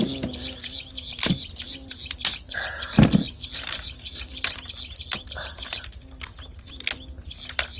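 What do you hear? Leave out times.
Dry sticks and twigs snapping sharply and irregularly as they are broken by hand, with dry brush rustling and scraping as it is dragged and piled.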